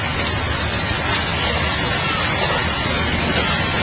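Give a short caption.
Home-built jet engine running.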